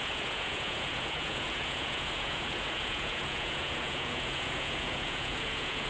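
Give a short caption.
Plasser & Theurer SSP 2005 SW ballast regulator working along the track at close range. Its engine hums low beneath a loud, steady din from the plough blades and the rotating sweeper brush moving ballast stones.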